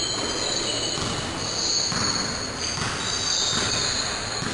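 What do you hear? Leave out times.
A basketball bouncing on an indoor court during a pickup game.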